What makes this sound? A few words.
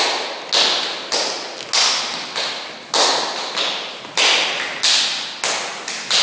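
taps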